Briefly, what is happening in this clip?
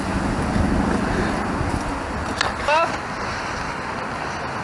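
Steady outdoor rush of wind and distant traffic.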